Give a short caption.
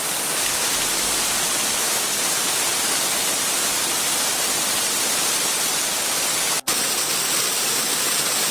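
Waterfall pouring into a rocky river pool.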